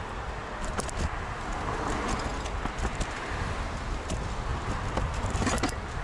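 Electric rental scooter being ridden along a road: a steady low rumble of wind and road vibration, with scattered rattling clicks.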